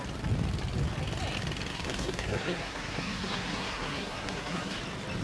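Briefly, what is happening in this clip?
Background voices of people talking at an outdoor show, with irregular low rumbling surges that come and go.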